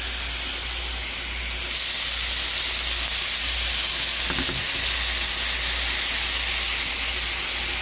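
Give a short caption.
Seasoned skirt steak sizzling on a hot ridged grill pan.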